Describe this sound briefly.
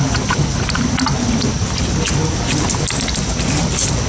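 Outdoor ambience: scattered light clicks and small rustles over a steady high-pitched drone.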